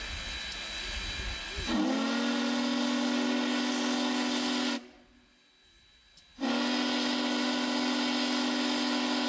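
Union Pacific Big Boy #4014's steam whistle sounding two long blasts of about three seconds each. The pitch slides up briefly at the start of the first, and each blast cuts off sharply. Two long blasts is the signal to release brakes and proceed.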